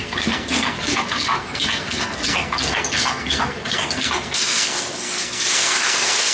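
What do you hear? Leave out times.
Scattered light clicks and rustles.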